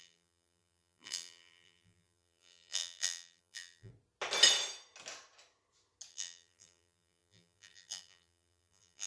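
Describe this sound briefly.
Clicks, taps and knocks of a glass jar and its screw-top lid being gripped through a cloth and twisted, the lid stuck fast and refusing to open.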